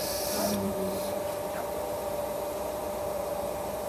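Motor of a gem-faceting lap humming steadily as the disc spins. An aquamarine is pressed against the diamond-charged lap, giving a short hissing grind at the start and a fainter one about a second in.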